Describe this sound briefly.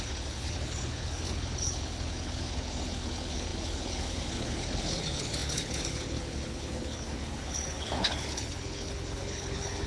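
Caterpillar 305.5E2 mini excavator's diesel engine running steadily with a low rumble, with a few short knocks along the way.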